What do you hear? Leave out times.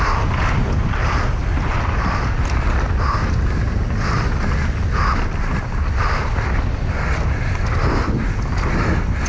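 Wind buffeting an action camera's microphone during a fast mountain-bike descent, with the tyres and bike rattling over rough ground in frequent, irregular knocks.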